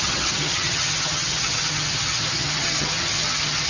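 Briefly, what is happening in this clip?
Cabbage and meat sizzling in a hot iron pan as they are stir-fried, a steady frying hiss with rising steam.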